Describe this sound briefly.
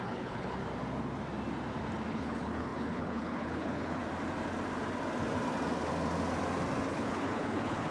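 Road traffic.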